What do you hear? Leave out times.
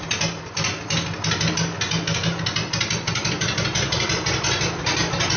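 Harley-Davidson Shovelhead V-twin idling, with a fast clatter and rattle from the exposed 1½-inch BDL open belt primary drive and clutch; the owner is unsure whether this noise is normal or whether the idle is set too low and is straining the engine.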